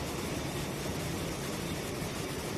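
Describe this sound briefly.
Yarn spinning and twisting machines running, a steady, dense mechanical noise.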